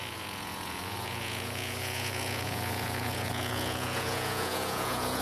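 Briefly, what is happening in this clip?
Gas string trimmer with an Edgit Pro edging guide running while edging a lawn, its engine rising and falling in speed.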